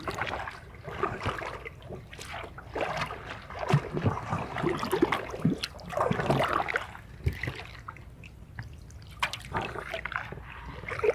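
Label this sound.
water splashing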